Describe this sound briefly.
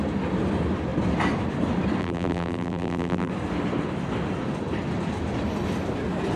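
Freight train's cars (tank cars, boxcars and covered hoppers) rolling steadily past.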